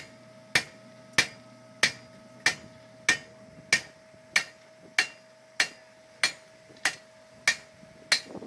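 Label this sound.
hammer on anvil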